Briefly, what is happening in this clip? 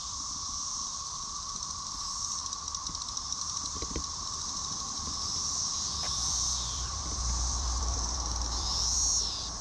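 Chorus of Brood XIX 13-year periodic cicadas.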